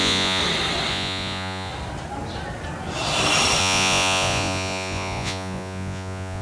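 Forceful Sanchin kata breathing: two long, hissing breaths, the first at the start and the second about two and a half seconds in.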